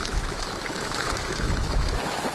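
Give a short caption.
Hot sulphur spring water gushing and bubbling up from a vent, a steady splashing rush.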